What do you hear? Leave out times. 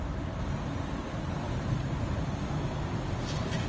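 A JR Series 103 electric multiple-unit train pulling into the station. Its rumble grows steadily louder as it approaches.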